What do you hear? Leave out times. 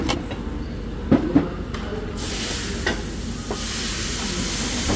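Body-shop workshop noise.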